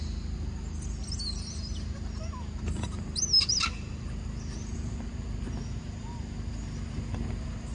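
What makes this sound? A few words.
animal calls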